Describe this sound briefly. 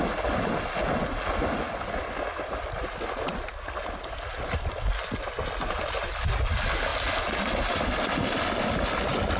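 Retriever dogs swimming through a muddy pond.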